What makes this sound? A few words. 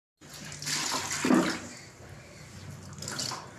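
water tap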